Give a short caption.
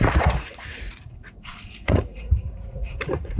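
Handling noise from reeling in a hooked bass on a baitcasting rod and reel.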